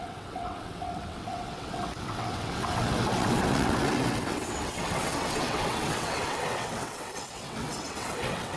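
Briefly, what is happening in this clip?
EF210 electric locomotive hauling a long container freight train past close by: steady rumble and clatter of the wagons' wheels on the rails, with high wheel squeal at times.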